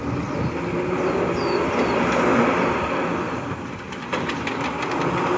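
A motor vehicle's rumble swells and eases twice, loudest about two and a half seconds in and again near the end, with a few short bird chirps over it.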